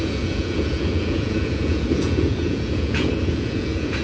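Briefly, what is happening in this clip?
Freight train cars rolling past: a steady rumble of steel wheels on the rails, with a few faint clicks early in the passage.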